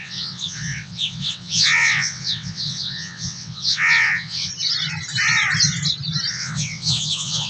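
Birds calling: a harsh, cawing call repeats every one to two seconds over a constant chatter of many small birds chirping.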